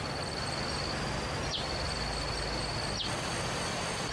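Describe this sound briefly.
Woodland ambience: insects trilling in long, high, steady stretches.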